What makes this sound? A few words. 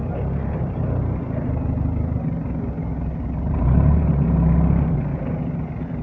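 forklift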